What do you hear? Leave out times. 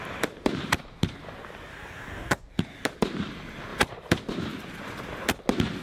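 Celtic Fireworks 'Midas Touch' 1.3G firework cake, 25 shots of 25 mm calibre, firing.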